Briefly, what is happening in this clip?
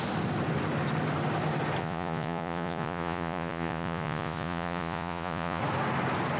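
Steady low engine drone of a passing ship, under an even wash of wind and water noise.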